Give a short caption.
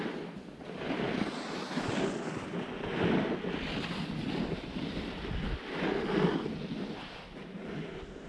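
Wind buffeting the microphone and a snowboard scraping over packed piste snow.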